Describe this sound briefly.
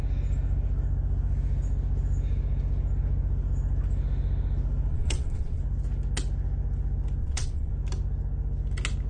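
Boat's marine generator running steadily with a low drone, running well with no problems on the power side.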